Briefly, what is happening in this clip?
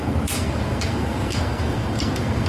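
Ratchet of a torque wrench clicking as it is swung to tighten a cylinder head bolt on an LQ4 6.0 V8, on the 50 ft-lb pass.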